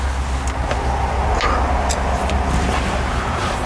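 Ratchet wrench clicking faintly a few separate times as it snugs the swing gearbox drain plug, the sharpest click about one and a half seconds in.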